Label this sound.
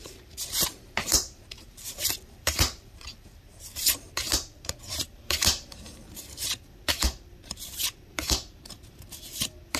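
plastic packaging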